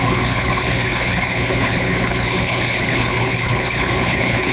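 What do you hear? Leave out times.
Diesel engine of a C3 concrete mixer pump running steadily.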